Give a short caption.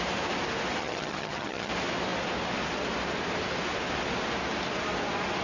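Steady rushing water noise in an echoing indoor pool hall, even throughout with no distinct splashes.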